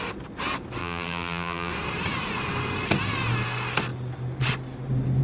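Cordless drill driving a screw into a door latch faceplate on a metal door frame. Two short bursts come first, then a steady, slightly wavering whine for about three seconds, and a lower hum with a few short bursts near the end. The screw is a replacement that the owner says was wrong for a metal frame, and it wore down as it went in.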